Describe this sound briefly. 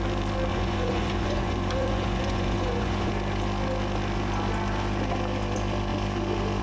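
Aquarium filter pump running steadily, a low hum under a constant hiss of moving water, with a few faint clicks.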